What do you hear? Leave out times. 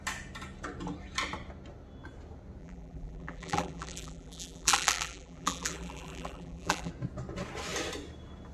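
Irregular plastic clicks, knocks and rattles as the yellow top housing of a Kärcher WD6 Premium wet-and-dry vacuum cleaner is lifted off and handled while its wiring is unplugged.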